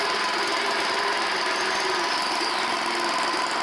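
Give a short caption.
Wheel Horse garden tractor engine running steadily while the tractor is driven.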